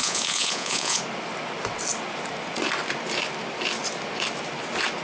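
Close-miked eating sounds: a bite into a hamburger and chewing, with a quick run of crisp crackling clicks in the first second and then scattered single ones.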